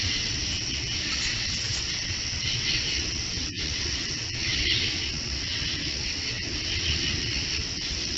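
Steady chorus of night insects, a dense high-pitched trill, over a low background hiss, with a very brief dropout about three and a half seconds in.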